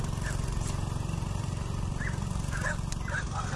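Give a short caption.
Dogs barking repeatedly over a loud, steady low rumble.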